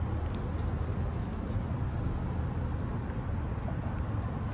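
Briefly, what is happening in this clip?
Steady low rumble of road traffic, with a few faint rustles of a paper burger wrapper.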